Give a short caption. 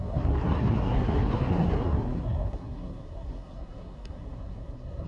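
Airflow rushing over the camera microphone of a hang glider in flight.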